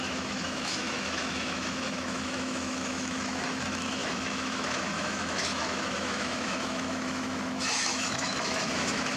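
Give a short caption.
Diesel engine of a Doosan DX300LCA crawler excavator running steadily as it works, a strong held hum.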